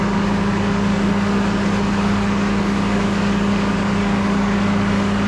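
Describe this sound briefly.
Sawmill's large circular saw blade and its belt-driven power unit running with a steady low drone.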